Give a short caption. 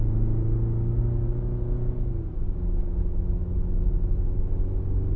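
2024 GMC Canyon AT4X AEV's high-output 2.7-litre turbocharged inline-four revving out under load while towing a trailer, heard from inside the cab.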